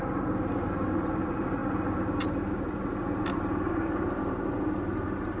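Low-flying helicopter overhead, a steady drone of engine and rotor with a fluttering low end. Two short clicks come about two and three seconds in.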